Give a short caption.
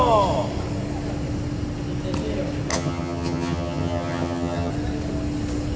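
Tennis racket strikes on a ball, a few sharp pops spread through the rally.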